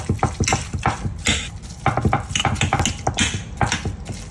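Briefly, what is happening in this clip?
Metal forks clicking and scraping against a glass baking dish as cooked pork is shredded.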